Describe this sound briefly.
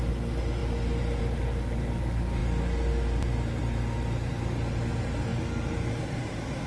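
Car engine and drivetrain running at low speed, heard from inside the cabin, with a steady low hum.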